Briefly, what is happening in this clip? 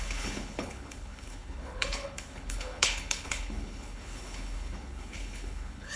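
Domestic cat meowing.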